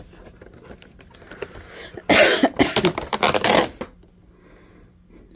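A woman coughing a few times, about two seconds in, after quiet handling of the cardboard advent calendar; her voice is hoarse.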